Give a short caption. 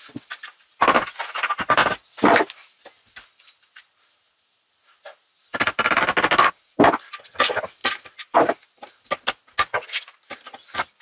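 Wooden mallet knocking on a ratchet pipe-threading die head clamped in a bench vise, in short clusters of quick strikes with pauses between.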